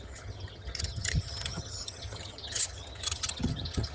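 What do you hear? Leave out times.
Scattered clicks and knocks over a faint hiss.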